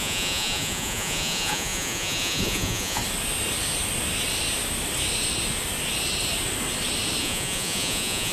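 Robust cicada (minmin-zemi) calling in a steady, repeated "miin-miin-miin" pulse, about one and a half swells a second, over a continuous high-pitched buzz. A couple of soft low bumps come about two and a half seconds in and near the end.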